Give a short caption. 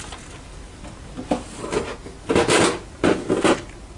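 Metal parts of a screw-type chassis punch being unscrewed and handled on a stainless steel chassis: scattered small clicks and scrapes.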